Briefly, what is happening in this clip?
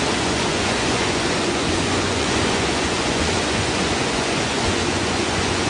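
Swollen mountain stream rushing past and spilling over a small weir: a loud, steady, unbroken roar of water.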